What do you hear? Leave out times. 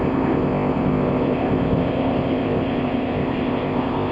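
Onboard sound of a Zephyr FPV flying wing in flight: loud rushing wind over the onboard camera's microphone, with the hum of the electric motor and propeller.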